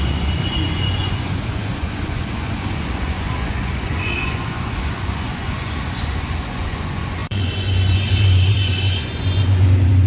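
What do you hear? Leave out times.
Busy city road traffic running past, with car horns honking several times.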